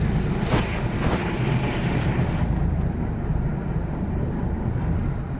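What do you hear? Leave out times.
Sportfishing boat's engine running steadily with wind and water noise.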